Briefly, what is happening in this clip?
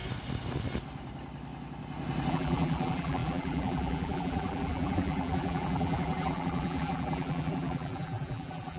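Home-built bandsaw running steadily and ripping a thick plank of old teak lengthwise, the blade cutting through the wood.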